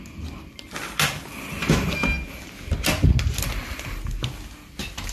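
A few sharp clicks and knocks at irregular intervals, most of them in the first half.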